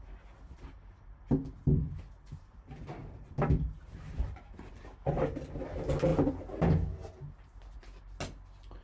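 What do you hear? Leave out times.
Hands handling a cardboard trading-card box and its contents: scattered sharp taps and clicks of cardboard and plastic, with two short stretches of paper rustling.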